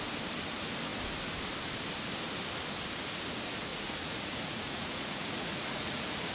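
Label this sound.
hiss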